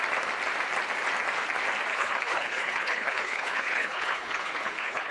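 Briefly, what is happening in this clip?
Audience applauding.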